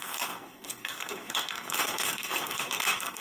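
Clear plastic packaging crinkling and rustling in irregular crackles as kit parts are handled.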